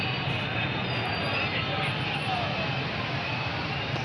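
Small motorcycle engines running as a crowded procession of riders moves slowly along a street, with voices of the crowd mixed into the steady traffic noise.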